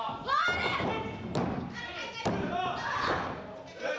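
High-pitched shouts and strained yells of wrestlers grappling, broken by two sharp thuds on the ring mat about a second apart.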